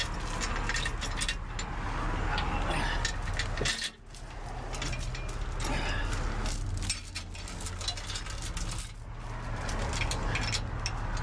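Steel tow chains clinking and rattling as they are handled and hooked under a semi, with many short irregular clinks. Underneath runs a steady low diesel engine hum.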